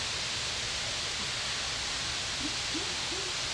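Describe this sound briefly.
Steady rushing background noise at an even level.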